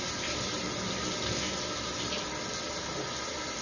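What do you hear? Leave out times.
Bath water running steadily from the tap into a tub, a constant rushing hiss.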